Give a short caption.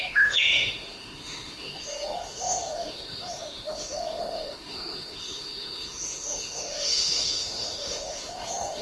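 Birds calling.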